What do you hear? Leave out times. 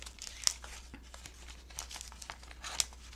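Clear plastic business-card sleeves in a binder crinkling and rustling as cards are slid into their pockets, with many short clicks and taps throughout.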